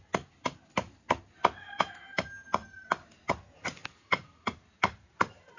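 Small hatchet chopping at a wooden stick held upright on a wooden block, shaping a masher handle: quick, evenly spaced blade-on-wood strokes, about three a second.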